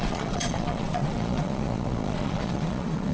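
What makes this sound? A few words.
plastic fittings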